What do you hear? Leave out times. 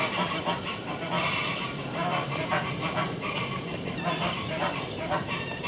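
Farm poultry calling, many short calls in quick succession.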